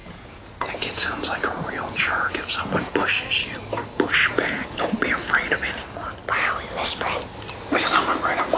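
A man whispering, his words too low to make out.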